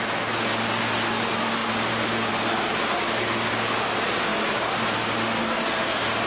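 New York City subway train rolling slowly into an underground station. It makes a loud, steady rush of noise over a low, steady hum.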